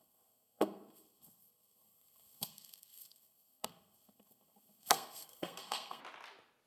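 Toiletry bottles and containers knocking down one by one on a tabletop as they are set out: about five separate clacks, the loudest a little past halfway, followed by a short rustle.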